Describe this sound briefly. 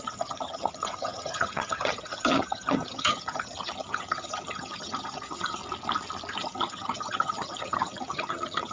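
A metal spoon stirring a thin sauce in a metal pan on the stove: liquid sloshing and bubbling, with scrapes and clinks of the spoon against the pan.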